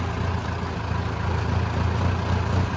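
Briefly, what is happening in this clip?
Tractor diesel engine running steadily under way, heard close from the driver's seat.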